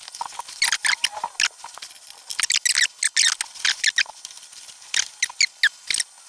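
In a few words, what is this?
handling noise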